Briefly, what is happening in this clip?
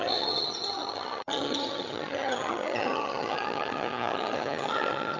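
A basketball bouncing on a hardwood gym floor during game play, with crowd and player voices and echo from the large hall.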